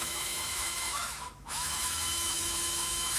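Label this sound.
cordless screwdriver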